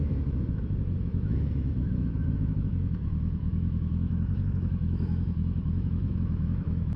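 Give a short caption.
Kawasaki GTR1000 (Concours) motorcycle's inline-four engine heard from the rider's seat.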